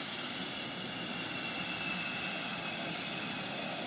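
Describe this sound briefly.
Embraer E-Jet airliner landing on a wet runway.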